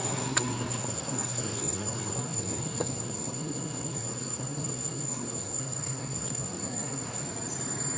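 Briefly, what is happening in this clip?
Outdoor ambience: a steady high-pitched insect drone over a low background rumble, with a few faint short chirps.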